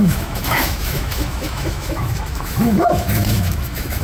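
A dog giving short, low barks and whines, once at the start and again about three seconds in.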